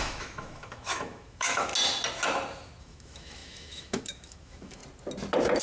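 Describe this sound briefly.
Hand ratchet clicking in short spurts, with metal clinks of wrench on bolt, as the motor mount bolts on the LS engine block are worked loose.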